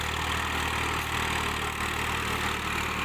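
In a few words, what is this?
tractor engine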